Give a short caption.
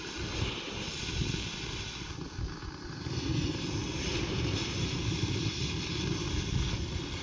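Oxy-fuel hand cutting torch cutting through steel plate: a steady hiss from the cutting flame and oxygen jet, swelling and easing a little as the cut goes on, with some wind rumble on the microphone.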